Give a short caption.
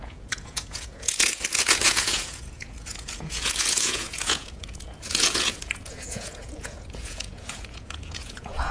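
Close-up eating sounds: chewing mouthfuls of soy paneer bhurji and rice, with the wet squish of fingers mixing the food on a metal plate.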